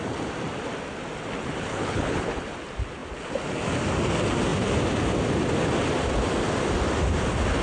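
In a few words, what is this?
ocean waves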